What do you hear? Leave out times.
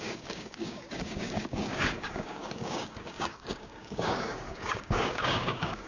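Cardboard shipping box and a plastic-wrapped bundle rustling, scraping and bumping as the heavy package is worked out of the box, with scattered knocks and a few louder thumps.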